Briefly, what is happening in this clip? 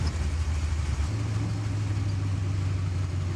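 A 1932 Ford hot rod's engine running steadily with a deep note, heard from inside the cabin.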